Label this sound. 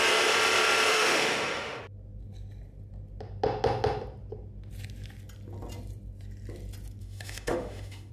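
blender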